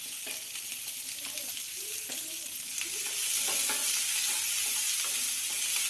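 Sliced onions and chopped green chillies sizzling in oil in a non-stick wok, stirred with a wooden spatula that scrapes and taps against the pan. The sizzle gets a little louder about halfway through.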